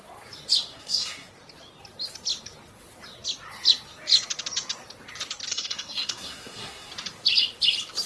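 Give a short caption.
A feeding flock of Eurasian tree sparrows chirping, with many short high chirps in irregular clusters and occasional wing flutters as birds fly in and out.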